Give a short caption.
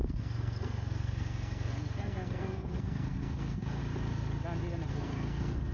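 Ride noise on a moving motorcycle: wind buffeting the microphone in a loud, steady low rumble, with the engine running underneath and faint voices.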